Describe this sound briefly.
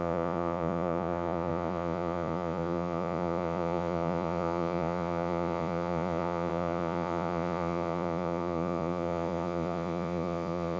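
MD 520N NOTAR helicopter hovering overhead: the steady whine of its turbine over the rush of its rotor, holding a constant pitch.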